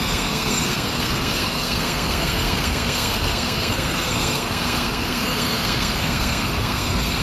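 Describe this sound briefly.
Steady jet aircraft engine noise on an airfield ramp, an unbroken whine and rumble with no clear changes.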